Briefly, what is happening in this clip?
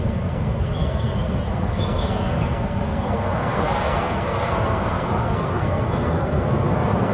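Boeing KC707 tanker's four turbofan jet engines on landing approach: a steady low roar.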